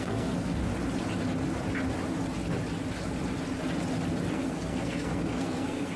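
Tap water pouring steadily onto a cutting board, splashing as gloved hands rinse a piece of fish under the stream.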